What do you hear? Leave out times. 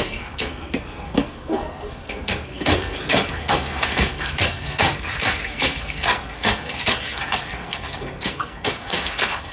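Rubber wellington boots stamping and splashing through a shallow rainwater puddle on wet paving stones.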